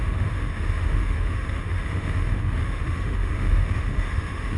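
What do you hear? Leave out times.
Suzuki Burgman 400 maxi-scooter on the move: its single-cylinder engine and tyres running under a steady rush of wind on the microphone.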